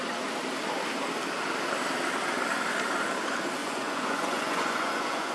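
Steady rushing outdoor background noise, swelling slightly midway, with no distinct calls or knocks.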